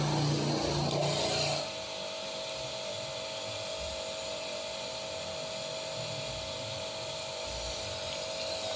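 Mollar HPW500 500-watt pressure washer running while its pump has not yet started drawing water. A louder low hum drops about one and a half seconds in to a quieter steady tone that holds.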